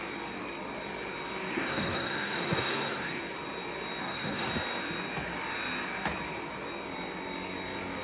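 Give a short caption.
Cordless stick vacuum running on carpet: a steady high motor whine, with the suction noise swelling and fading as the motorized brush head is pushed and pulled across the pile.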